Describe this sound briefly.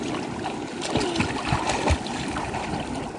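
Sea water splashing irregularly as a child kicks his legs while swimming in the shallows.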